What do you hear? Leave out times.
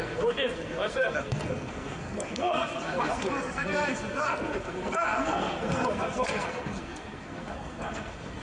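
Men's voices talking and calling close to the microphone during a football match, with a few sudden sharp thuds of the ball being kicked.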